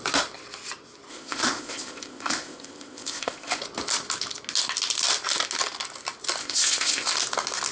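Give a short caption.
Crinkly plastic wrapper of a Magic: The Gathering booster pack being crumpled and torn open. A few separate sharp crackles come first.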